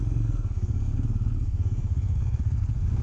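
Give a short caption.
Benelli Imperiale 400's air-cooled single-cylinder engine running steadily as the motorcycle rides along a rough dirt track, heard from on the bike.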